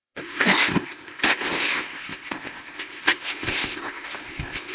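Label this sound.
clicks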